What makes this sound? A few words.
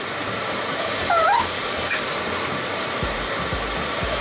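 tap water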